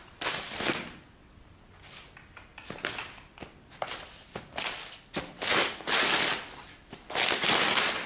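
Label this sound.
paper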